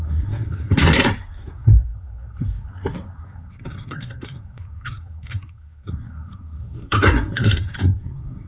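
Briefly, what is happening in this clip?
Sharp metal knocks and clinks on a Yamaha YZ250F cylinder head: a socket set on a valve spring retainer and struck to pop the valve keepers loose.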